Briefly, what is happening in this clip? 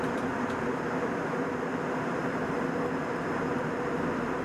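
Boeing 737-800 passenger cabin in cruise: an even rush of airflow and engine noise with a constant low hum, unchanging throughout.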